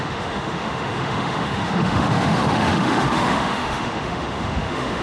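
Ocean surf breaking, a wash of noise that swells to a peak a little over one and a half seconds in and then subsides, with wind buffeting the microphone.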